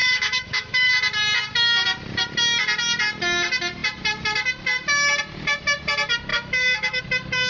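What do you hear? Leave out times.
Tour bus's basuri telolet horn playing a fast tune of short, stepping notes without a break, over the low rumble of the bus engine.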